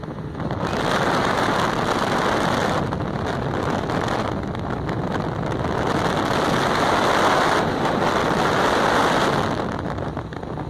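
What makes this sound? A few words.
wind noise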